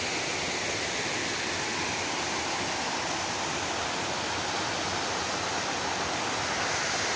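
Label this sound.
waterfall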